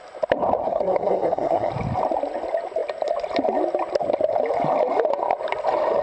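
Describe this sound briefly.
Muffled underwater water noise picked up by a submerged camera.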